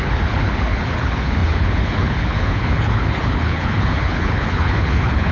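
Steady outdoor city street ambience: distant traffic as a low rumble under an even hiss.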